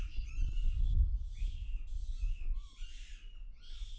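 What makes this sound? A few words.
animal calls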